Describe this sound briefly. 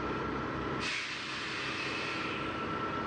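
Peterbilt semi tractor's diesel engine idling.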